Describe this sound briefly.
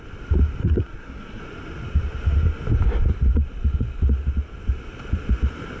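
Whitewater rapid buffeting an inflatable raft.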